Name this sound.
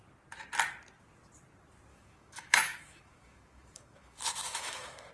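coins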